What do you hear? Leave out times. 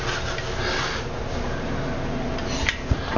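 A metal caulking gun clicking and clanking as its trigger is squeezed and released, with several sharp knocks, over a steady rushing background noise.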